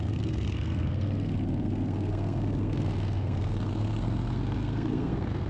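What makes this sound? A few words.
motorcycle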